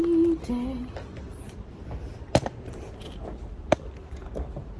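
A woman humming a couple of falling notes in the first second, then a few sharp knocks from handling the phone and things around it.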